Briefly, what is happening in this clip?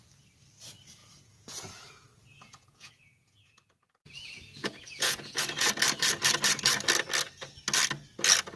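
Metal clicking and rattling of hands and tools working on the belt and deck parts under a Troy-Bilt TB30R riding mower.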